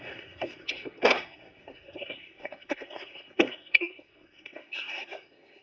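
Scattered knocks, clicks and rustling as a passenger climbs onto a parked, heavily loaded motorcycle whose engine is not running, with faint bird chirps.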